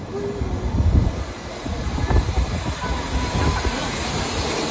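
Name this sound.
bullet train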